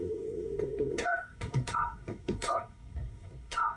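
Dial tone on a FortiFone IP phone, two steady tones that cut off about a second in as the number 3010 is keyed in. Then four short touch-tone (DTMF) beeps follow, each with a light key click, spaced unevenly.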